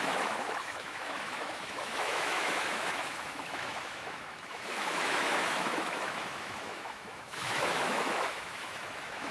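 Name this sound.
sea waves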